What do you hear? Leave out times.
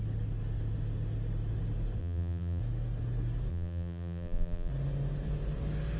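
1989 Chevrolet Chevette 1.6 SL's four-cylinder engine heard from inside the cabin on the move.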